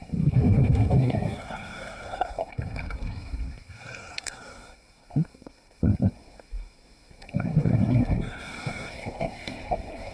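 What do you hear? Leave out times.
Underwater recording of a diver breathing through a scuba regulator.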